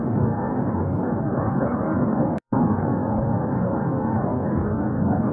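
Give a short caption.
A steady, deep rumbling noise from slowed-down outdoor audio.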